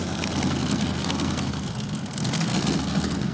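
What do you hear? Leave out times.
Streamliner C-16's inline sixteen-cylinder engine, built from two Buick straight-eights joined end to end, running loudly at idle with some revs that shift its pitch up and down.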